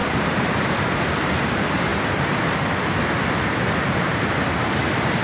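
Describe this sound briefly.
Waterfall pouring over rock ledges.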